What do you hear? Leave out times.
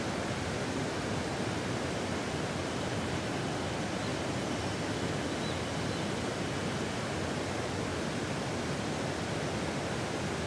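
Steady rushing of a wide curtain waterfall, Fukiware Falls, pouring over a long rock ledge into a gorge at fairly low flow.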